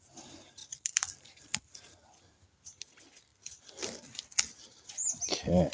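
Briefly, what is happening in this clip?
Tape that holds brake cables to a bicycle drop handlebar being peeled and pulled away, in short, intermittent bursts of tearing and crinkling with small handling clicks.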